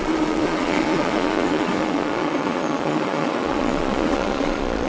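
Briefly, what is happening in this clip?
Metro train running through an underground station: a steady rumble with a low hum that slowly falls in pitch.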